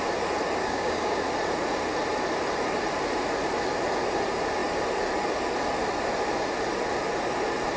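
Hair dryer running steadily, an even rush of air with no breaks, warming a waterslide decal softened with Micro Sol setting solution so that it settles into the surface.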